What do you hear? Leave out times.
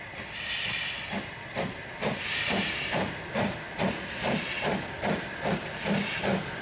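LMS Ivatt Class 2MT 2-6-2 tank engine 41312 working a goods train away from a stand. Its exhaust beats start slow and faint.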